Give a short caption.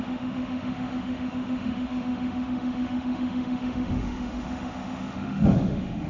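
Mack front-loading garbage truck's diesel engine running low.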